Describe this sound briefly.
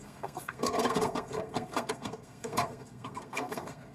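Scattered sharp metallic clicks and short clatters.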